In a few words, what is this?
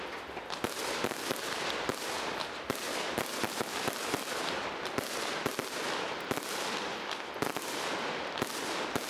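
firework cake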